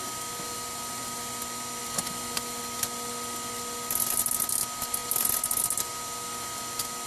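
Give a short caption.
Steady hum and hiss of a running desktop computer, a Compaq Evo D510 small form factor, with several fixed tones.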